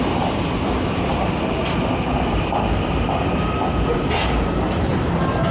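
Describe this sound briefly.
Busy subway station during the rush hour: a steady low rumble of station noise and a walking crowd, with a few sharp clicks of footsteps.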